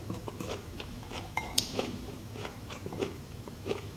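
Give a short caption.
A person chewing broccoli, faint and close, with soft crunching. Now and then a metal fork clinks against a ceramic bowl with a short ring.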